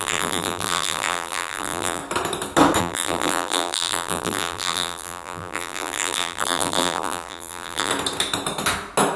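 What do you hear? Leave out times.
A ping pong ball bouncing, rolling and clattering around an empty bathtub as a kitten bats it with its paws: a run of quick light taps and clicks.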